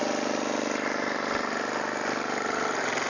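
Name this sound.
snowblower engine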